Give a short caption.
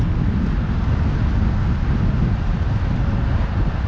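Wind rushing over a helmet-mounted GoPro Hero 8's microphone as the rider pedals a fixed-gear bicycle at speed: a steady, heavy low rush with no break.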